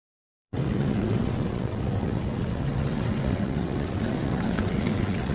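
Steady rain falling, heard as a constant hiss with a heavy low rumble underneath. It starts abruptly about half a second in, after silence.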